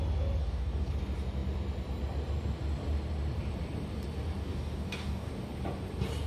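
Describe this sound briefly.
Passenger express train running, a steady low rumble with scattered clicks and knocks.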